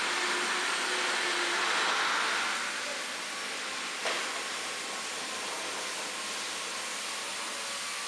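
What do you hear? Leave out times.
JCUT-1330 CNC wood router running, its spindle and dust-collector blower making a loud, steady rushing noise with a faint steady whine.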